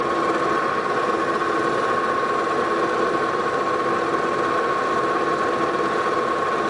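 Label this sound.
lathe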